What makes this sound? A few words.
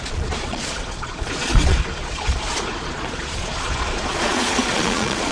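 waves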